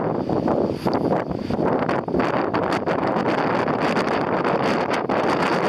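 Strong wind buffeting the microphone: a steady rushing noise broken by frequent short pops and gusts.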